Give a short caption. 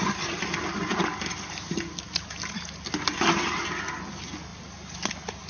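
Boiled eggs being scooped out of a large wok of hot water with a woven bamboo basket: repeated splashing and water draining.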